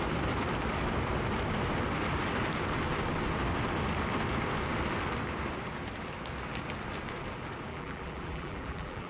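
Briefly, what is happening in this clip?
Steady rain falling outside, an even hiss.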